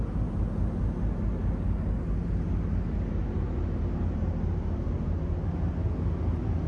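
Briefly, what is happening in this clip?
Diesel engine of a standing passenger train running steadily at idle, a loud low hum with a fast pulse.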